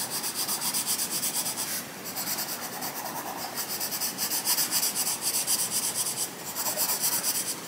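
Derwent Lightfast coloured pencil shading on paper: faint, quick, repeated scratchy strokes going over an earlier layer of colour, with brief pauses about two seconds in and again near the end.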